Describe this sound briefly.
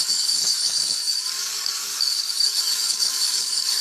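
Electric grinder working on a tractor's cast iron rear axle housing: a steady, high-pitched grinding hiss over a motor whine that wavers slightly as the disc's load changes.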